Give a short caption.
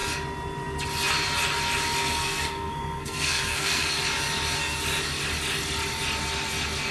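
Internal pipeline welding machine running the root pass inside a steel pipe.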